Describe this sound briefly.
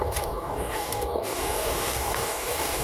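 Remote-control toy excavator working its arm, bucket and swing: a steady motor and gear whir whose pitch shifts each time a different motion starts or stops.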